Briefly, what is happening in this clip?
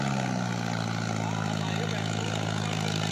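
Mahindra Arjun tractor's diesel engine held at high revs under heavy load as it pulls a loaded trolley up out of a sand pit.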